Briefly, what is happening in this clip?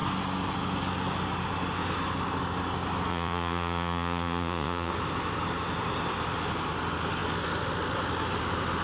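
Tractor-powered wheat thresher running: the tractor engine turns the thresher's drum and fan through the PTO shaft, giving a steady mechanical drone under a loud rushing noise of crop going through.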